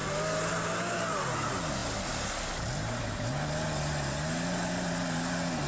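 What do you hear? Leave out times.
An off-road vehicle's engine under load, its revs rising and falling.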